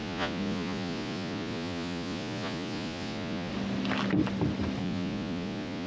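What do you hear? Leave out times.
Aerosol can of wax and tar remover spraying onto a painted steel car fender: a steady hiss, broken by a few sharp knocks.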